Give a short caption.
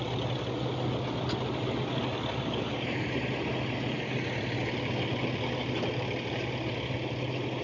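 Mini combine harvester mounted on a small tractor running steadily as it cuts and threshes standing crop: a constant engine hum under the whir of the machinery.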